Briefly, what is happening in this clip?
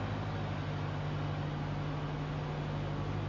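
Tractor diesel engine running steadily, driving a vertical feed mixer wagon as it dispenses feed.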